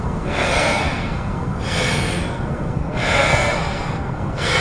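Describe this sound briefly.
Deep rhythmic Wim Hof power breathing.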